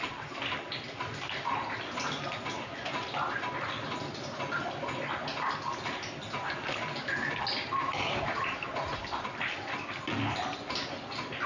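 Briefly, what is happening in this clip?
Water splashing and sloshing in an aluminium pot as blanched cabbage leaves are pushed about and cut with a knife, with a few sharp knocks of the blade against the pot.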